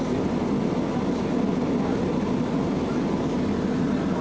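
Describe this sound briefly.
Tatra T3 tram running along its track, heard from inside the car: a steady running noise with a constant low hum.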